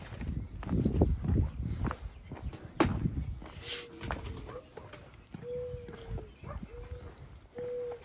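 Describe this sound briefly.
Footsteps on a concrete walkway and handling of the phone while walking.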